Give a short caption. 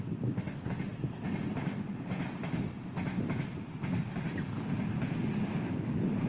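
Vande Bharat Express train running past on the rails: a steady rumble with a constant wheel clatter. It eases slightly.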